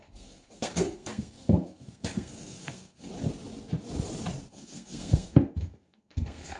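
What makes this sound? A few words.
paint roller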